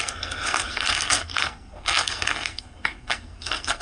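Hands rummaging through a small metal tin of fishing tackle: hooks, beads and weights click and rattle against the tin, mixed with rustling, in a quick irregular run.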